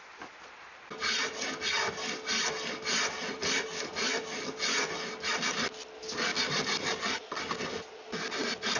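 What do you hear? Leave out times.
Woodworking.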